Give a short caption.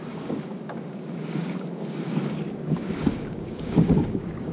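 Sea water slapping and splashing against a fishing kayak's hull in irregular splashes, with wind rumbling on the microphone.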